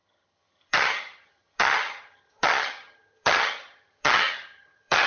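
Six sledgehammer blows at a steady pace, starting about a second in, on a wooden block set over a cylinder sleeve, driving the sleeve down into the cast-iron bore of a 1947 Ford 8N engine block. Each blow is a sharp knock with a short ringing tail.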